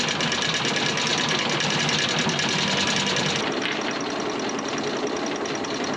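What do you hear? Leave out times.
Electric anchor windlass hauling in chain: a loud, rhythmic mechanical clatter of motor and chain links that starts suddenly.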